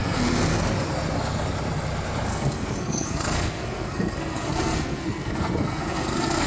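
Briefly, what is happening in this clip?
Caterpillar D8K crawler bulldozer's diesel engine running steadily as the dozer drives.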